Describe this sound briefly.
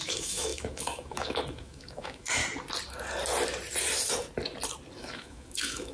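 A person chewing and biting into a grilled chicken wing, with scattered short, sharp wet mouth clicks and smacks.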